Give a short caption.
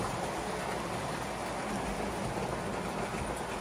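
Tinplate Standard Gauge toy trains running around the layout.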